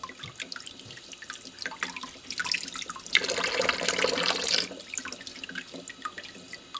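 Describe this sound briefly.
A thin stream of tap water running into a stainless steel sink while eggs are rubbed clean with a cloth under it, the splashing swelling irregularly as the hands move the eggs through the stream.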